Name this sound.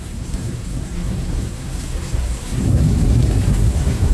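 rain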